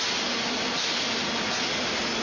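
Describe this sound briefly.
Industrial vegetable dicing line running: the dicing machine and its feed conveyor give a steady, loud mechanical din with a faint hum.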